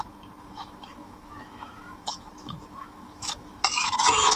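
Close-miked chewing of a mouthful of lettuce salad, soft wet mouth clicks. About four seconds in, a louder scrape of a fork across the steel plate.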